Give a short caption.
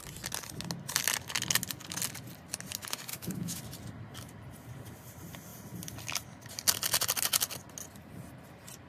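A small plastic spoon scraping and stirring candy powder and water into a paste in a plastic tray, with crinkling and tearing of foil powder packets.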